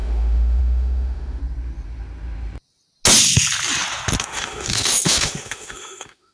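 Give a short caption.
A low rumble.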